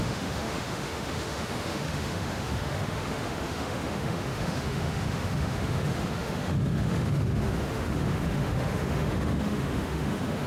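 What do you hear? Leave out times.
Steady rain with thunder.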